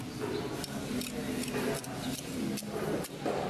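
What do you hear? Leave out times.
Yellowfin tuna being cut and handled on a chopping block: a run of clicks, knocks and scrapes as the backbone is pulled from the fillet and the knife works the flesh, with voices chattering in the background.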